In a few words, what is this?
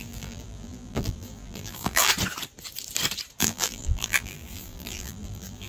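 slime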